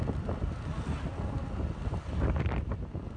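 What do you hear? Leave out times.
Wind buffeting the microphone on a moving motorcycle, a steady low rumble with the bike's road noise underneath.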